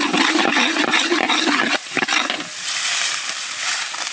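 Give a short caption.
Metal spatula scraping and stirring chopped garlic frying in oil in a steel wok, over a steady sizzle.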